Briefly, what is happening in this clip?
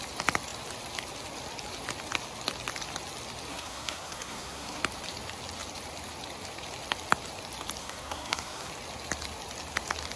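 Small hail falling with rain: a steady hiss broken by many irregular sharp ticks of hailstones striking hard surfaces.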